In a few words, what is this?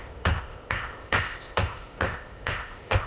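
stake pounding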